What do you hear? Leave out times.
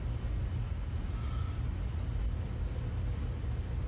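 Steady low rumbling drone of a spaceship's interior ambience in a sci-fi TV soundtrack, even in level throughout.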